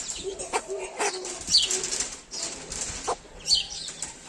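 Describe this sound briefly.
Domestic chicks peeping constantly in short, high-pitched notes, while the mother hen clucks low now and then.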